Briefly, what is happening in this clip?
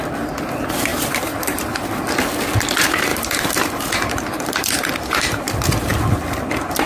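Plastic bubble wrap crinkling and rustling as it is pulled apart and unwrapped by hand, with many irregular sharp crackles.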